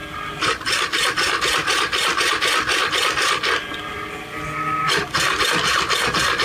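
A robotic bartender's motor-driven mechanism running in two bursts of about three seconds each, a rhythmic rasping at about four to five strokes a second, with a short pause between them, over a faint steady hum.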